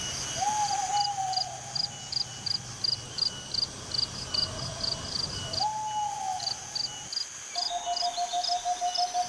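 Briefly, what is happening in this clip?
Owl calling.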